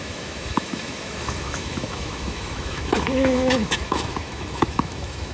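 Tennis rally on an outdoor hard court: a sharp pop of a racket striking the ball about two and a half seconds in, the loudest sound, then a brief held low tone and another crack about a second later. Fainter, farther ball strikes and bounces come earlier.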